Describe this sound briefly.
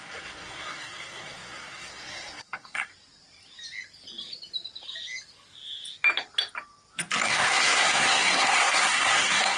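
Hand-cranked cast-iron coffee grinder grinding roasted coffee beans, crunching and rattling as the crank turns, in long stretches. Between them are quieter pauses with a few scattered clicks.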